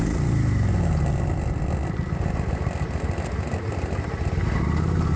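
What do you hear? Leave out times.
Kawasaki Vulcan 900 Classic's V-twin engine running as the motorcycle is ridden, its pitch rising and falling again and again with the throttle and gear changes.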